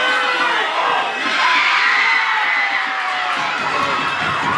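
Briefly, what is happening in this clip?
Players and spectators cheering and shouting as a goal goes in at a women's football match, many high voices overlapping.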